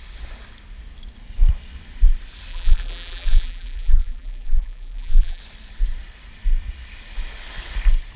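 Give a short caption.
Wind rumbling on the microphone over shallow surf water sloshing.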